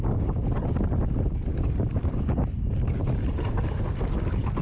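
Wind rushing over the camera microphone as a Vitus Sommet mountain bike rolls fast down loose, rocky singletrack, with tyres crunching over stones and the bike clattering on the rough ground.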